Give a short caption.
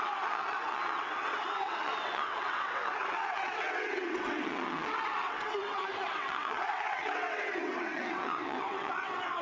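A rugby league team performing the haka: many men chanting and shouting in unison over a cheering stadium crowd.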